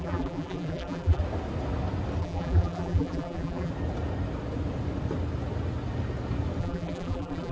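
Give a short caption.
Steady low rumble and hum of a moving escalator in a rail station, heard while riding it down, with a few faint clicks.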